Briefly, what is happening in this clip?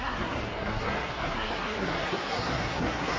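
Sea water splashing and rushing, with wind buffeting the microphone in an uneven low rumble.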